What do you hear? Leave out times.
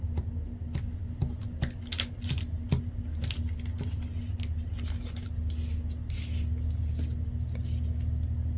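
Paper being handled and glued by hand: scattered rustles, crinkles and light taps, with a glue stick rubbed over the paper, over a steady low hum.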